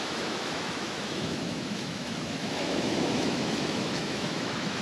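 Steady rushing of surf and wind on the microphone, with a low rumble.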